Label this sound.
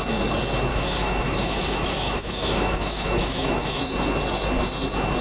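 fledgling birds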